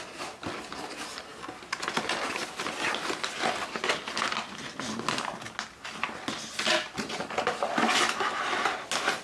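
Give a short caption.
Plastic gum pouches crinkling and rustling as they are pulled out of a cardboard box and dropped onto a pile, with the cardboard being handled.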